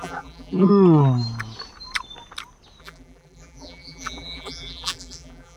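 Someone biting into and chewing chicken legs, heard as scattered small clicks and crunches. About half a second in, a low hum-like voice falls in pitch for under a second and is the loudest sound. Birds chirp faintly in the background.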